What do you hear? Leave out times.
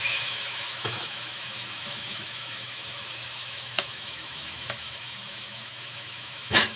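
Pork pieces hitting hot oil in a wok with a sudden loud sizzle that slowly dies down as they are stirred, with a dozen or so scrapes and knocks of the spatula against the wok.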